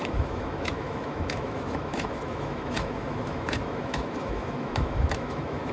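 A deck of oracle cards being overhand-shuffled by hand: a run of sharp card snaps and slaps at uneven gaps, roughly two a second, as packets of cards drop from one hand into the other.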